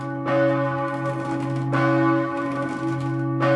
Montée Notre Dame du Château, Allauch, France - appel à loffice de 9h00
la cloche appelle les fidèles pour la messe de 9h00
the bell calls the faithful for the Mass of 9:00